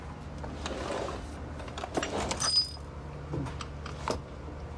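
Old metal-framed sliding glass door being slid along its track, rattling and scraping with several clunks. A short high squeak comes at the loudest moment, about two and a half seconds in.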